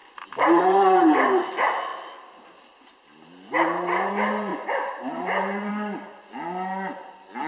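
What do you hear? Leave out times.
Scottish Highland cattle mooing, a run of about six calls that each rise and fall in pitch.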